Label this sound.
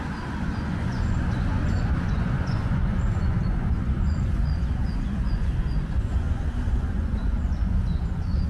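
car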